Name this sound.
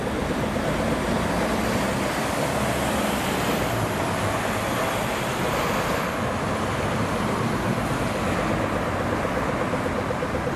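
traffic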